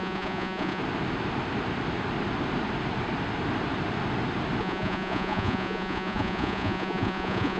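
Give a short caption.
Cascada San Rafael, a 480-foot waterfall at full flow, its falling water making a steady, even rush that holds the same level throughout.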